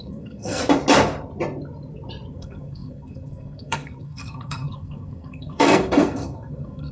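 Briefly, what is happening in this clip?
Tikiyas frying in oil in a metal kadhai, a faint steady bubbling sizzle. It is broken by a few loud clinks and scrapes of tongs and a spatula against the pan.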